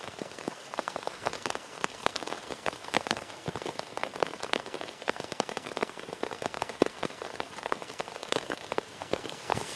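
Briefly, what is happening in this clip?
Steady rain falling on a ripstop polyester tent, heard from inside: a dense, even stream of individual drop hits on the fabric.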